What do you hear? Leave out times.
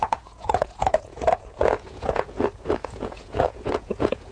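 Close-up chewing of a mouthful of dark slate chocolate bar: steady runs of crunchy, wet chews with brief pauses.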